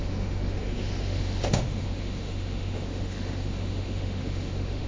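Steady low mechanical hum, like a motor running, with a sharp double click about one and a half seconds in.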